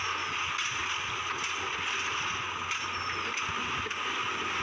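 Loaded Tata multi-axle tipper truck's diesel engine running steadily as the truck crawls through deep mud.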